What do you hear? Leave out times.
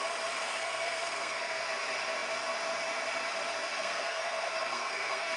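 DeWalt radial arm saw motor running steadily, spinning the lathe attachment while a high-speed steel turning tool cuts the wood blank round.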